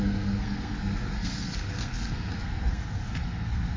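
Steady low outdoor rumble, with a few faint rustles and ticks around the middle.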